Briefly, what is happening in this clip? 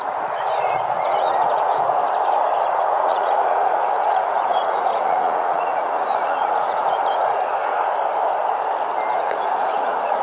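Birds singing and chirping throughout, many short calls and trills over a steady rushing background noise.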